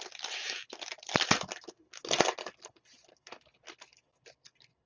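Foil trading card pack wrapper being torn open and crinkled by hand. The loudest tear comes about two seconds in, then lighter crinkles tail off.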